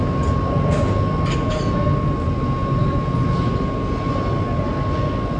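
Steady background din with a thin, constant high whine, and a few faint clicks in the first two seconds.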